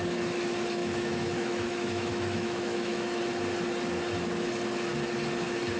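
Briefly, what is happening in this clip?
CNC milling machine running steadily: a constant motor whine over an even hiss.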